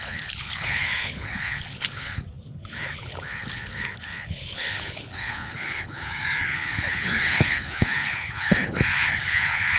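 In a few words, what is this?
bird flock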